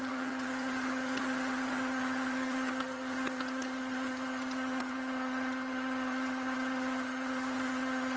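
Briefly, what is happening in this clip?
Motor of a radio-controlled model aircraft humming at a steady pitch, picked up by the aircraft's onboard camera.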